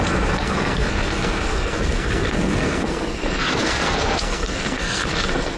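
Wind buffeting the camera microphone while a mountain bike rolls fast down a dirt trail, with tyre noise and many small rattles and clicks from the bike. There is a louder rush about three and a half seconds in, and the sound eases off near the end.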